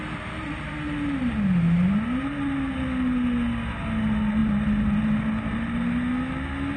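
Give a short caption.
Onboard sound of a small race car's engine running hard at speed.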